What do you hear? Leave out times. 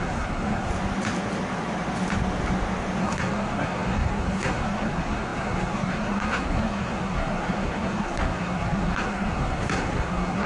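Kitchen knife chopping garlic cloves on a plastic cutting board.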